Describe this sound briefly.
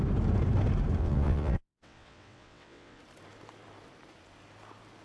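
Car driving on a gravel road, heard from inside the cabin: a loud, steady rumble of engine and tyres on loose stones.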